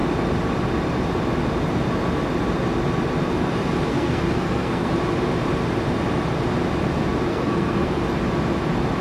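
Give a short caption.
Double-deck passenger train rolling slowly away over the station tracks.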